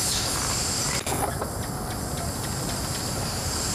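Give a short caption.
Steady high-pitched insect chorus in several layered bands, with a few short chirps and scattered brief clicks.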